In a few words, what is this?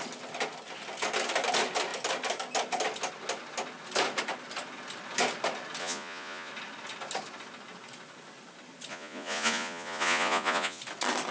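K'Nex machine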